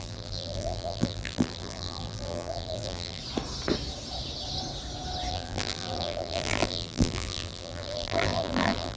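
A horse biting and chewing firm green fruit pulled from a branch held to its mouth. Sharp crunches come a few seconds apart, the loudest about one, three and a half and seven seconds in, with quieter chewing between.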